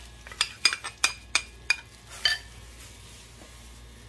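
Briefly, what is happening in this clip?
A metal spoon clinks repeatedly against a cup and a glass bowl while tahini is scraped out of the cup into yogurt.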